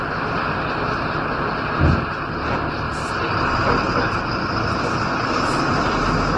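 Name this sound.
bus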